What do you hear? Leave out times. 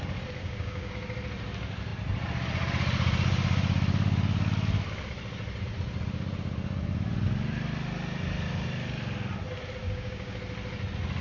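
Suzuki V-Strom motorcycle engine running at low speed through tight full-lock turns, its pitch rising and falling with the throttle.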